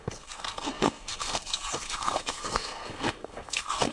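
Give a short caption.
Biting and chewing soft white ice close to the microphone.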